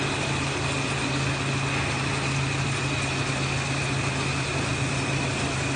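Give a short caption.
Automatic folder gluer with crash-lock bottom unit running continuously: a steady machine hum from its motors, belts and rollers.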